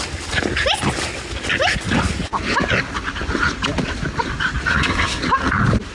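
Border collie whining and yipping in short, rising squeals, many times over, excited while playing and jumping during trick training.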